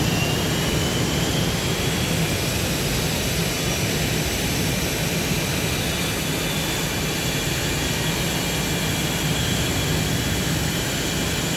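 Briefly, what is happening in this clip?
Blue Angels F/A-18 Hornet jets running their twin General Electric F404 turbofan engines as they taxi.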